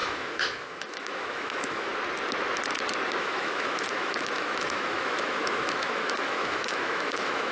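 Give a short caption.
Steady outdoor hiss in a pine forest, with scattered sharp ticks and clicks, some with a brief high ping.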